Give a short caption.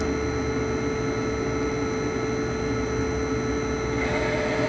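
Milltronics VK2 CNC vertical mill's table being jogged left and right by its axis drive: a steady mechanical whine over a constant hum.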